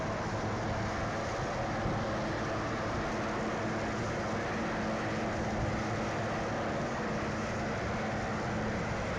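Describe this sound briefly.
Coast guard search-and-rescue helicopter hovering low overhead: very loud, steady rotor and turbine noise.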